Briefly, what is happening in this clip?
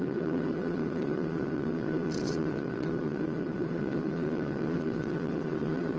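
Steady cabin noise in a Boeing 737 on approach: the even drone of its CFM56 turbofan engines and the rush of air past the fuselage, heard from a window seat over the wing, with a faint steady whine running through it.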